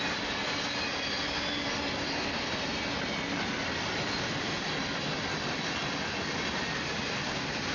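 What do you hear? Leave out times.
Cars of a long mixed freight train (covered hoppers, boxcars, tank cars) rolling past close by at speed: a loud, steady rumble and clatter of steel wheels on the rails.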